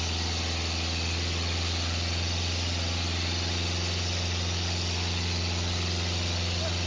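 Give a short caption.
Sonalika 750 tractor's diesel engine running hard under heavy load while dragging an 18-disc harrow through soil.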